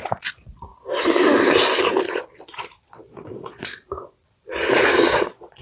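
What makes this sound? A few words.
eating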